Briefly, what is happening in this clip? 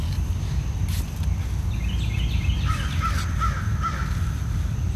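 A crow cawing in three runs of short repeated calls, over a steady low outdoor rumble. A few faint clicks from hands working in the soil.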